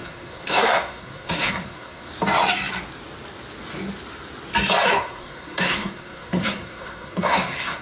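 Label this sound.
stirring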